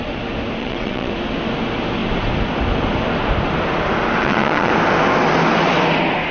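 A truck driving past close by on the road: the tyre and engine noise swells over a few seconds and drops away quickly near the end, over a steady low rumble.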